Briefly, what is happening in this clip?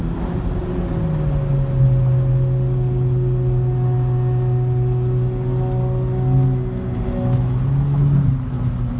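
Car engine droning with road noise inside the cabin at freeway speed, heard from a Honda Civic hatchback. The drone is steady, its pitch rising and falling slightly a few times as the throttle changes.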